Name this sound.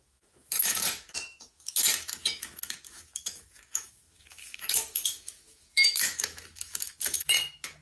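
spark plugs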